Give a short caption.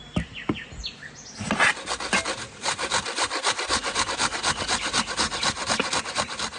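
Onion being grated on a metal box grater.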